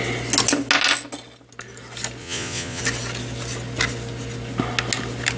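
Sharp clicks and metallic clinks from taking the battery out of a wireless mouse's plastic battery compartment, a close cluster about half a second in, followed after a short gap by lighter scattered taps and clicks of handling the mouse case.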